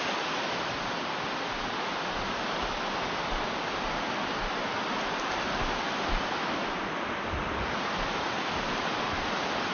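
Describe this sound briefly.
Water rushing down a concrete spillway.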